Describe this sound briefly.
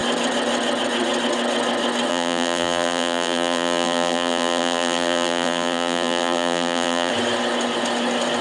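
Harbor Freight mini lathe running steadily while a metal part is turned, a motor whine with several fixed tones.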